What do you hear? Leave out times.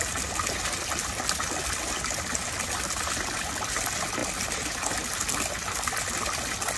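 Water trickling and running into a pond, a steady splashing hiss.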